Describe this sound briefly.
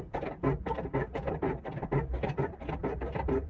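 Semi-trailer landing gear being cranked by hand.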